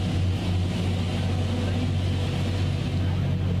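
A loud, steady low rumble that runs on without change through the pause in speech.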